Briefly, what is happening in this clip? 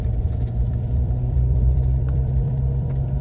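Car engine and road noise heard inside the cabin while driving.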